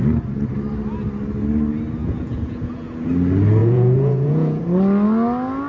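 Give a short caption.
Sports car engine accelerating hard.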